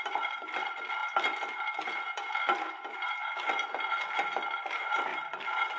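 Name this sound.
peanuts in pan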